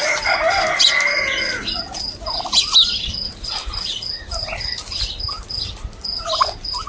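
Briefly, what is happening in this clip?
A flock of domestic turkeys calling as they come in to feed.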